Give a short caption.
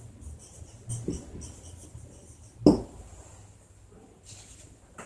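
Marker pen writing on a whiteboard: faint squeaky strokes as a word is handwritten.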